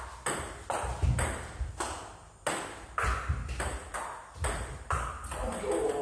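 Table tennis rally: the ball clicking off the bats and bouncing on the table, about two sharp hits a second.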